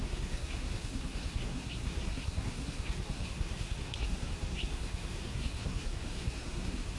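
Ducklings peeping: short, high chirps scattered irregularly, a few a second, with one sharper peep about halfway through, over a steady low rumble.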